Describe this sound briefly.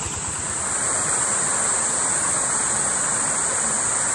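A steady high-pitched insect chorus.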